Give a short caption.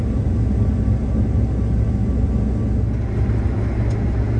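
New Holland combine running steadily while harvesting corn.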